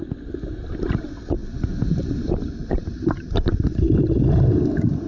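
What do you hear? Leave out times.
Seawater gurgling and sloshing around a diver's camera in irregular surges.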